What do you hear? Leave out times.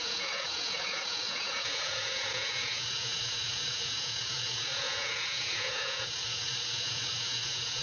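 Belt grinder running with a steel knife blade held against the belt by hand, grinding the bevel freehand. It is a steady grinding hiss and whine, and the sound shifts with each pass of the blade across the belt.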